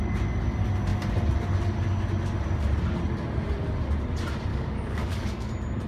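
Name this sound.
bus engine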